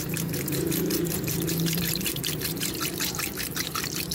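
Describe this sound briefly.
Rust-removing acid poured from a bottle in a steady stream into a plastic tub, splashing over a rusty steel wrench, with a faint low hum underneath.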